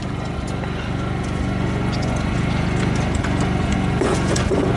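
A small engine running steadily with an even, fast pulse, with a few light clicks about four seconds in.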